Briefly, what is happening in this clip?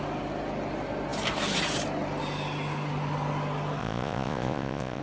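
Steady hum of a kitchen fan.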